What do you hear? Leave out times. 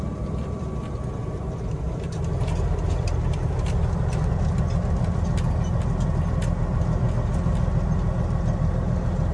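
Semi truck's Caterpillar 3406B diesel engine running on the road, heard from inside the cab with tyre and wind noise.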